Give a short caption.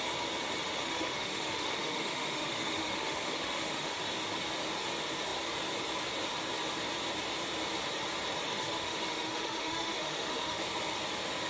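The vacuum motor of a leaf-casting suction table running steadily, a constant rushing noise with a steady whine in it, as it draws water down through the paper pulp.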